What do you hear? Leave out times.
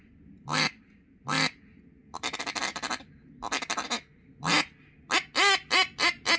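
3D-printed mylar-reed duck call blown as a deep mallard hen.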